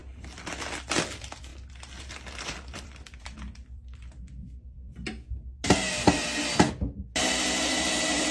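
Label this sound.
drill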